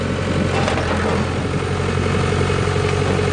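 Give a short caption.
The four-cylinder diesel engine of a 1984 Case 580E backhoe running steadily at low revs.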